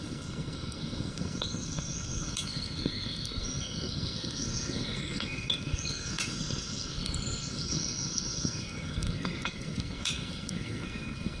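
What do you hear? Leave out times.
A heavy knife blade tapped against the shell of an ostrich egg, making sharp clinks with a short metallic ring.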